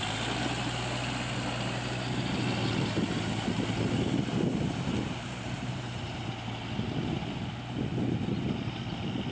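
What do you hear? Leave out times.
Kubota MU4501 tractor's four-cylinder diesel engine running steadily as the tractor works through deep mud with a rotary tiller.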